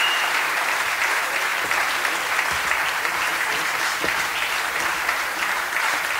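Audience applauding steadily in a theatre.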